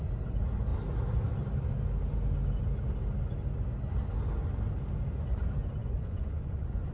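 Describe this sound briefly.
Kenworth T680 semi truck's diesel engine and road noise inside the cab, a steady low rumble.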